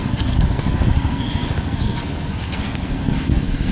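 Footsteps on a dirt and gravel yard as the camera is carried around a parked car, a few scattered crunches and knocks over a steady low rumble.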